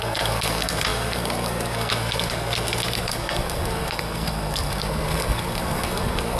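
John Deere 540D skidder's turbo diesel engine running steadily as felled fir trees are dragged through the brush, their branches snapping and crackling in many sharp cracks.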